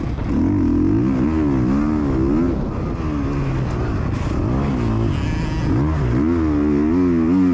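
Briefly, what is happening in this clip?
KTM 350 XC-F single-cylinder four-stroke dirt-bike engine, heard from the rider's helmet, revving up and backing off again and again.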